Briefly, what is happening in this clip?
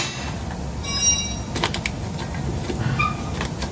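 Metal tools clicking and clinking against a rear brake caliper bracket as a socket ratchet is worked on the bracket bolts.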